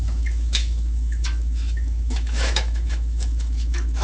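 Metal kitchen tongs clicking and tapping against a wire deep-fryer basket several times at irregular intervals as a fried donut is picked out, over a steady low hum.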